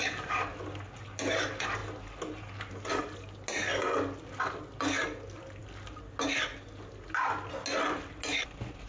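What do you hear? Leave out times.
Mushroom curry with potato and chana frying in a wok, sizzling, while a spatula stirs and scrapes the pan.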